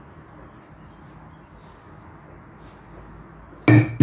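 Low room tone with faint high-pitched chirping, then one sharp knock just before the end as a glass spice jar is handled on the counter.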